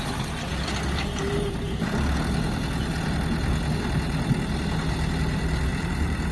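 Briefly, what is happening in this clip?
Heavy diesel engines of an excavator and dump truck at work, running steadily.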